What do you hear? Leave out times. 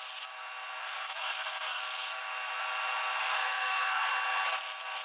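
Arc gouging cracks out of a steel trommel drum.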